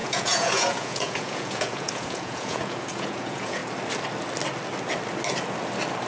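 Metal spoon stirring and mashing thick stewed pumpkin in a metal pot, with short scrapes and clicks against the pot, over the steady sizzle of the simmering stew.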